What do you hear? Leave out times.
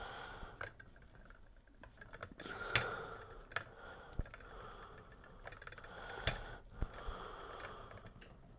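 Hand-assembly noises from a metal headset stand.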